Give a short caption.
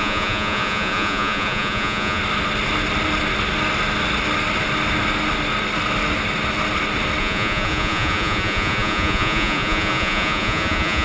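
Ski-Doo snowmobile engine running steadily at cruising speed.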